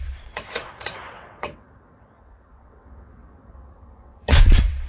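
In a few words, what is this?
rifle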